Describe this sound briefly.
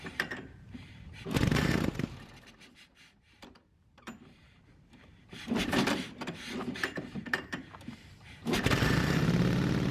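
1946 Indian Chief's flathead V-twin being kick-started from cold: a few hard kicks turn it over.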